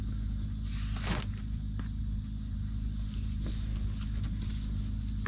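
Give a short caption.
A plastic scoop scooping flour from a tub and tipping it into a wooden-rimmed bowl.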